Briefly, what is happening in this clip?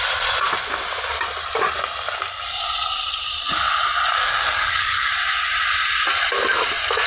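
Fish heads sizzling as they fry in hot mustard oil in a wok, with scattered sharp pops and clicks.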